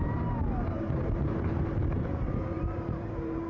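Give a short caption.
Large fireworks display going off continuously, its overlapping booms merging into a dense low rumble.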